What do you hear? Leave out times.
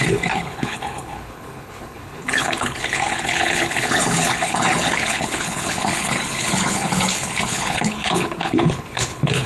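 Liquid being poured and dribbled between plastic bottles, with sharp clicks and knocks of plastic caps, a spray-bottle top and bottles being handled.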